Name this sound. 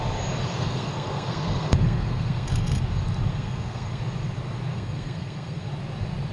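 jet engine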